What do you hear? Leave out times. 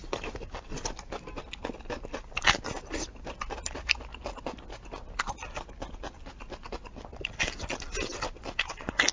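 Close-miked eating: crisp, irregular crunching and chewing, much of it bites into a whole raw red bell pepper.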